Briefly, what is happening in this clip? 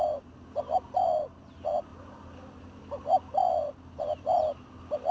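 Spotted doves cooing over and over, each phrase a run of two or three soft notes.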